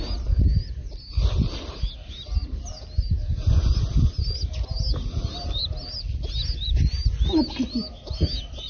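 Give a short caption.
Birds chirping, a quick run of short, high, rising chirps over a low rumble with occasional thumps.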